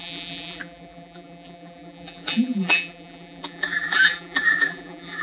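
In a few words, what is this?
fork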